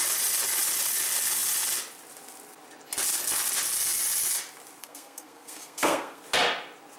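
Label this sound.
welder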